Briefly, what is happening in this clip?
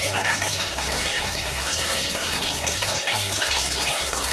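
Hands squeezing and kneading a foam aquarium filter sponge submerged in a bucket of water, with continuous sloshing and splashing as the trapped mud is rinsed out.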